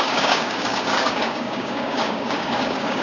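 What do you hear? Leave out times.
Masking paper, plastic sheeting and tape being peeled and crumpled off a freshly painted truck door and fender, a continuous crinkling and tearing with many sharp crackles.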